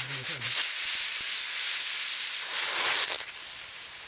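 Loud, steady sizzling hiss from food in a hot cooking pan, cutting off sharply about three and a half seconds in.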